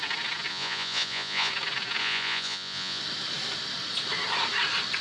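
A spoon stirring sauce in a saucepan, with a few light clicks of the spoon against the pan, over a steady hiss and bubbling from pans cooking on a gas hob.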